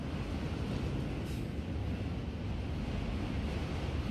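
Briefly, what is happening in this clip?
Freight train of auto-rack cars rolling past close by: a steady rumble of steel wheels on the rails.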